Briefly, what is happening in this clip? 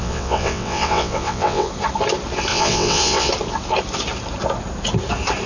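A person quietly biting and chewing a juicy birria taco, with scattered short wet mouth clicks and smacks.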